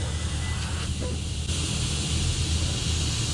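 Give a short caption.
CNC plasma cutter on a Langmuir Crossfire Pro table hissing as the torch cuts steel plate.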